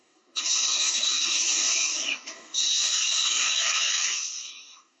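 A turning tool cutting into a spinning wooden blank on a lathe, a scraping hiss in two cuts about two seconds each, the second trailing off near the end.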